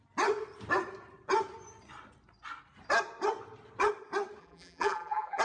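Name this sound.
dog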